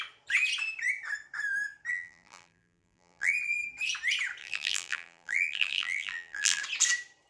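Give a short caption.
Bird calling in repeated bouts of short chirps that fall in pitch, several notes to a bout, with short pauses between bouts.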